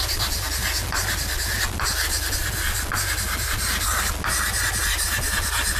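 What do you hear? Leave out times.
Chalk writing on a blackboard.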